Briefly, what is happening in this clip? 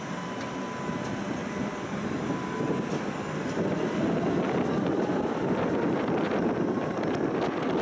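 A tram running along its tracks, heard from inside.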